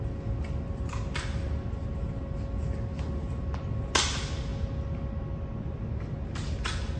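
Sharp clicks and snaps of hand wiring tools as wires are stripped, ferruled and terminated on a control panel: a pair of quick clicks, a single louder snap in the middle, then another pair near the end, over a steady faint hum.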